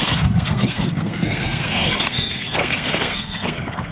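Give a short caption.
Radio-controlled monster truck racing on dirt: the electric motors whine, their pitch rising and falling again and again with the throttle, over a low rumble from the tyres and track.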